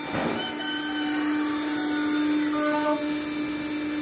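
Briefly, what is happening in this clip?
CNC milling machine's spindle running with a small cutter engraving a die, a steady hum throughout.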